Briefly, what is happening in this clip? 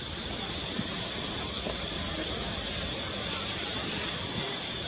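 Outdoor ambience: a steady high insect drone.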